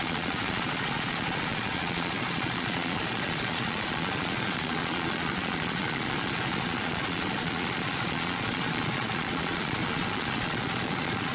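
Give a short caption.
A 42-inch band sawmill running steadily, its blade sawing lengthwise through a teak log.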